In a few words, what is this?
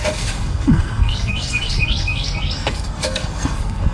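bird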